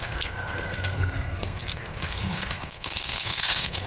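A bite into a crisp fried bean-sprout spring roll (lumpiang toge): a loud, crackly crunch of the fried wrapper about three seconds in, after a few faint mouth and handling clicks.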